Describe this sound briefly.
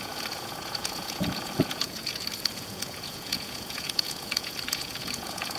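Underwater sea ambience picked up by a submerged camera: a steady hiss sprinkled with small clicks and crackles.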